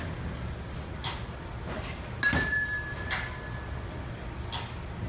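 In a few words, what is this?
baseball bat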